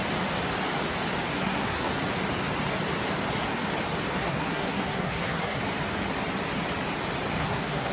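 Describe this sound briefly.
Mountain stream rushing over boulders in white-water rapids, a steady, even rush of water.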